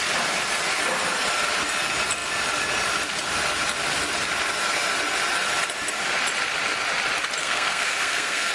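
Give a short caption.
Six-head pneumatic bottle filling machine and its conveyor running, a steady mechanical whir and hiss with a faint high whine.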